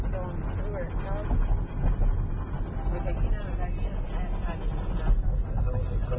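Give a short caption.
Road and engine noise inside a moving car's cabin: a steady low rumble, with indistinct voices talking over it.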